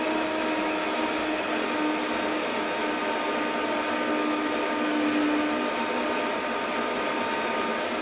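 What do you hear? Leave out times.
Countertop blender running on a smoothie setting, grinding frozen mango, coconut milk and ice while a tamper is pushed down through the lid.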